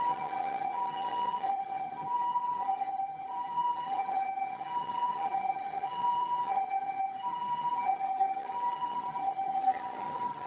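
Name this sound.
ambulance siren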